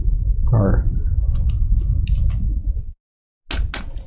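A few short, sharp clicks and scrapes from handling at a desk, with a brief murmured voice about a second in. The sound cuts out completely for about half a second near the end, an audio dropout.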